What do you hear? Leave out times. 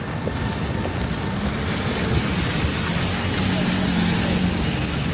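City street traffic in the rain: a steady wash of tyres on wet pavement.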